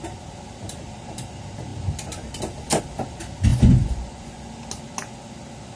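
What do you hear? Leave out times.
Steady hum inside a standing train's driver's cab.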